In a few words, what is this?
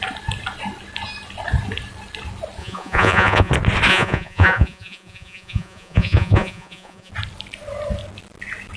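puppy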